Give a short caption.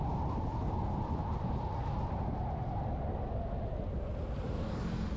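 Honda SH300 scooter's engine running under way with wind and road rumble.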